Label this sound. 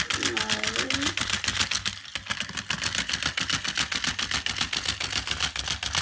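toy motor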